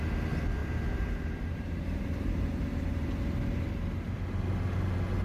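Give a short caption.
Camper van engine running steadily with road noise, heard from inside the cab while driving.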